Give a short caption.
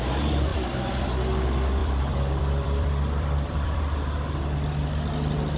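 Wind buffeting the microphone of a handlebar-mounted phone on a moving bicycle, a steady low rumble, with the engines of nearby cars and motorcycles running under it.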